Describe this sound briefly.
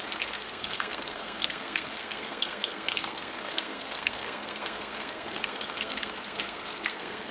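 Chapli kabab patties shallow-frying in hot oil in a small pan: a steady sizzle with fine spitting crackles.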